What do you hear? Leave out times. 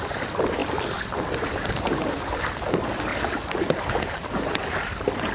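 Floodwater splashing and sloshing, many small irregular splashes over a steady rush of noise, with wind buffeting the microphone.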